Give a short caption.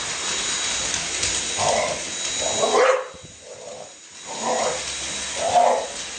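An English bulldog barking repeatedly at a cordless stick vacuum.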